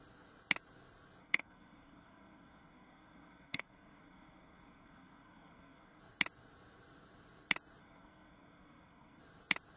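Computer mouse button clicking six times at uneven intervals, each click a quick press-and-release double tick, over a faint steady hiss.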